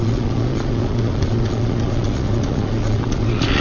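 Pencil writing on paper: faint, quick scratching strokes as words are written out, over a steady low hum.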